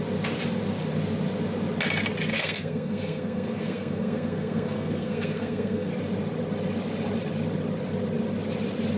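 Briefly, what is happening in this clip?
Metal ladle and skimmer knocking and scraping on large aluminium stockpots, in scattered clinks, over a steady low hum of kitchen noise.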